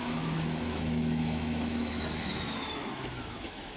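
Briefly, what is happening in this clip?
Class 170 Turbostar diesel multiple unit pulling away under power, its underfloor diesel engines running with a steady low note.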